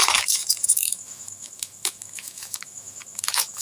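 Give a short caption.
Plastic shipping envelope crinkling and rustling in intermittent bursts as it is handled and torn open.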